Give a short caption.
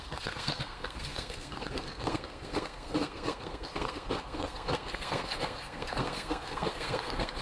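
Crushed ice being chewed and scooped with a spoon from a plastic jug: dense, irregular crunching and crackling.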